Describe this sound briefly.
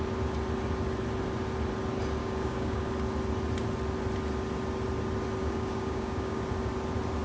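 A steady mechanical hum of a machine running.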